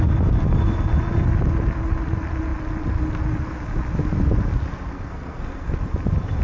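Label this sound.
wind noise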